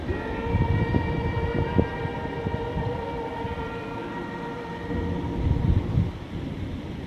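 A single steady, horn-like pitched tone held for about five seconds, starting just under half a second in and then fading out, over a low wind rumble on the microphone.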